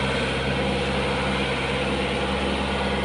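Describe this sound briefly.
Diesel engine of a Komatsu PC50 mini excavator running steadily.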